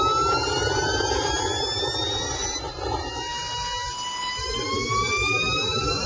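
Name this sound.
jet engine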